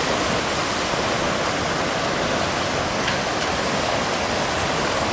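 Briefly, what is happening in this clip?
Floodwater rushing down a swollen creek and spilling over a low concrete crossing: a steady, unbroken rush of water.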